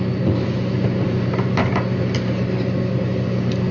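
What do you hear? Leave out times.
Steady low electrical hum, with a few light clicks from handling the yarn and hook.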